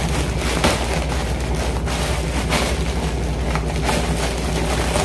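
Clear plastic packaging crinkling and rustling as hands handle and open a bagged suit, in a run of irregular crackles.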